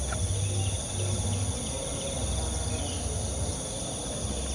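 Steady high-pitched drone of insects in the trees, with a low background rumble. Right at the end a rapid run of short chirps, about six a second, begins.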